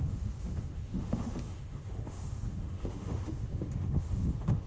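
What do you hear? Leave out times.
Wind buffeting the microphone on an open boat, a low rumble that rises and falls in gusts, with a few light knocks.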